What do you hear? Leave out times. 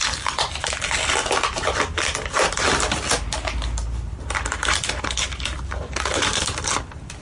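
Thin plastic sticker-packet wrapper crinkling as a pack of stickers is handled and opened by hand.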